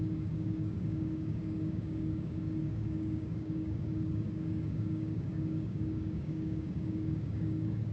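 Airliner's jet engines running at taxi power, heard inside the passenger cabin as a steady low drone, with a low hum that pulses on and off evenly throughout.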